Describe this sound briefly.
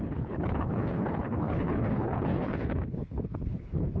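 Wind rumbling on a phone microphone, mixed with handling and walking noise over crop stubble.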